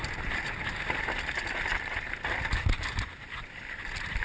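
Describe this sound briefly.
Mountain bike descending a rocky gravel trail: steady rushing wind and tyre noise.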